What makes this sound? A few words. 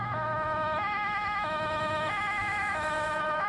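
fire engine siren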